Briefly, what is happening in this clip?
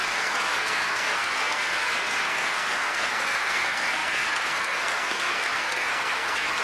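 Audience applauding, many hands clapping at a steady, even level.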